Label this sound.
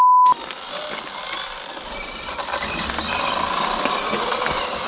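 bleep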